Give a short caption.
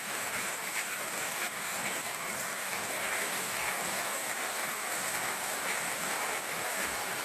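Heavy rain falling steadily onto pavement and a street, an even, unbroken rush of noise.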